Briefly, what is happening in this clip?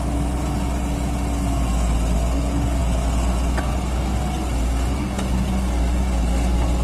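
Doosan DX140W wheeled excavator's diesel engine running steadily while the machine digs, its pitch shifting a little as the hydraulics work. A few short knocks sound over it.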